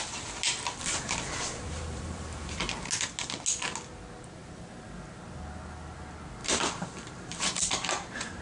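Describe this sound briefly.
English bulldog mouthing and chomping a toy he is guarding, making clusters of sharp clicks and snaps.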